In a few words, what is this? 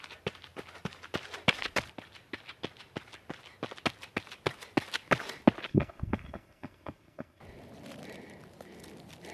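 footsteps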